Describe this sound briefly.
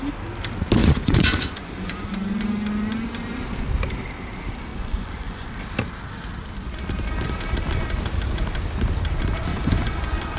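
Riding noise from a Pedego e-bike on city streets: steady wind and road rumble with a rattle of light clicks.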